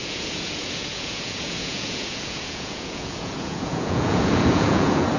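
Sea surf washing against a rocky shore: a steady rushing noise that swells about three and a half seconds in.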